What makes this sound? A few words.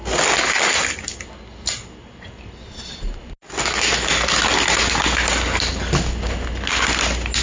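paper bag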